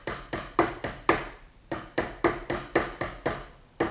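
Steel creasing hammer tapping a copper bangle on a Delrin (plastic) anticlastic stake: light, even, rhythmic blows, about four a second, each with a brief ringing note.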